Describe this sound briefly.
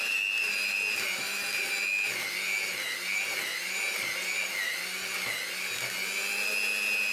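Electric hand mixer fitted with dough hooks, running as it beats flour and water into bread dough.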